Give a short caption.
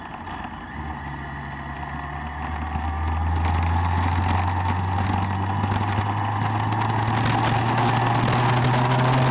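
Motorcycle engine under way with wind rush.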